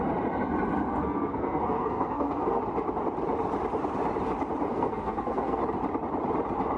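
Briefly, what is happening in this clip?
Passenger express hauled by a WAP-4 electric locomotive running past at speed.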